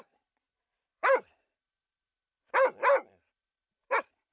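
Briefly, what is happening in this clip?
A dog barking: about twenty short single barks, some coming in quick pairs or threes, irregularly spaced with silence between them.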